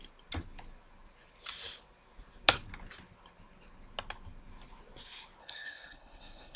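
Computer keyboard and mouse clicks: scattered, irregular taps, with one sharper click about two and a half seconds in.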